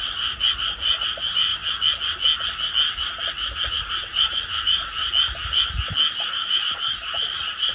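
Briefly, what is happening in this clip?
A dense chorus of many frogs croaking together, a continuous mass of rapid pulsed calls.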